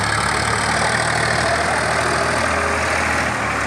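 Diesel farm tractor engine idling steadily at low revs while the tractor is backed up to be hitched for a tug-of-war pull.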